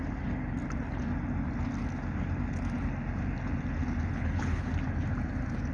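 Low, steady drone of a passing tanker ship's engine.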